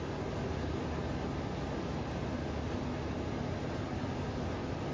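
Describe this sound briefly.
Coaster commuter train heard from inside its leading cab car.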